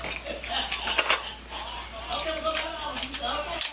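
Snow crab leg shells being snipped with kitchen scissors and cracked by hand: a run of short sharp clicks and crackles. A voice murmurs briefly in the middle.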